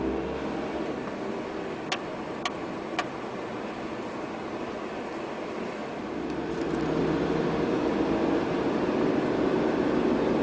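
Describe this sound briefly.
Car cabin noise while driving on a city road: steady engine and tyre noise.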